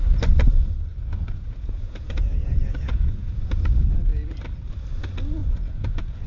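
Large 6-inch longboard wheels rolling on a concrete path, a steady low rumble with sharp clicks, often in close pairs, as the wheels cross the joints in the concrete.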